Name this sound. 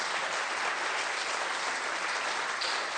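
applause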